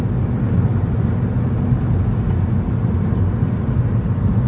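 Car driving through a road tunnel, heard from inside the cabin: a steady low rumble of engine and tyre noise.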